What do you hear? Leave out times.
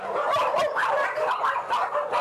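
A large group of dogs barking, yipping and whining all at once in a constant, loud din.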